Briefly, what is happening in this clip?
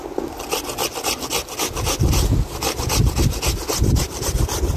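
Plastic bottle rolled back and forth by hand over a cloth sheet, used in place of a rolling pin.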